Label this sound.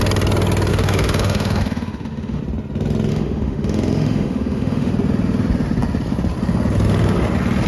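mini bike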